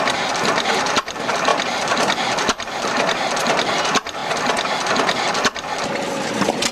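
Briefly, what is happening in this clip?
1919 Hercules 7 HP kerosene stationary engine running.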